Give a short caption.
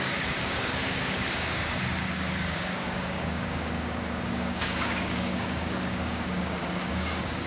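Cat 320B excavator's diesel engine running under load while it digs and swings, its note shifting several times as the hydraulics are worked.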